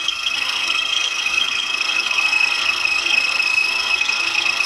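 Metal lathe turning a steel shaft, the carbide insert giving a steady high-pitched squeal as it cuts through the hardened surface layer of the steel.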